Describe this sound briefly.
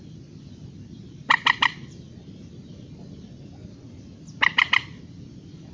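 Common moorhen calling.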